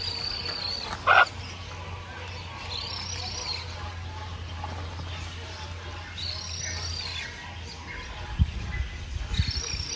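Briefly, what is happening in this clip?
Birds calling in an aviary.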